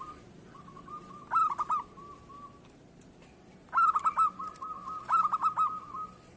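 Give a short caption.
Zebra dove (perkutut) cooing: repeated phrases of quick rippling trills held on one pitch, broken by several louder, sharper notes.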